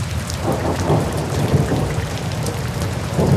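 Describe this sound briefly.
Steady rain hiss with low rolling thunder.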